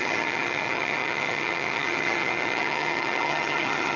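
Cabin noise of a McDonnell Douglas MD-88 taxiing on its rear-mounted Pratt & Whitney JT8D turbofans: a steady rushing drone with a high engine whine over it.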